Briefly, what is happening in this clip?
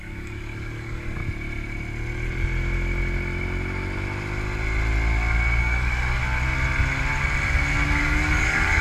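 WSK 125 two-stroke single-cylinder engine, fitted with a Dellorto PHBG carburettor and CDI ignition, pulling under throttle.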